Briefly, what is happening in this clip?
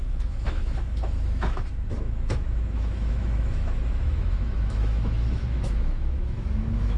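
Bus driving along: a steady heavy low rumble of engine and road noise.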